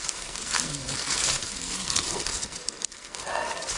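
Rustling of dry grass and reeds and water splashing as a hooked snakehead is drawn in through the shallows to the bank. The noise is continuous and uneven.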